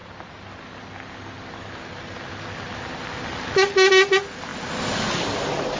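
Concorde motorhome on a Mercedes chassis driving over gravel toward the camera, its engine and tyre noise growing louder. About three and a half seconds in it gives a quick series of short horn toots, then rumbles right overhead as it passes over the camera.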